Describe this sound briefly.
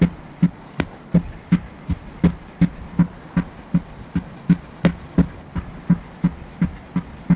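Sledgehammer striking a rubber tractor tire over and over.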